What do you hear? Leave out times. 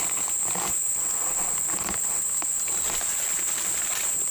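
A steady high-pitched insect drone, with footsteps crunching through dry leaf litter and twigs on the forest floor, heard as scattered crackles and snaps.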